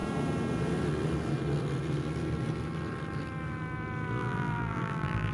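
A pack of motocross bikes accelerating hard off the start line together, many engines at full throttle at once. In the second half the combined engine note slides slowly down in pitch.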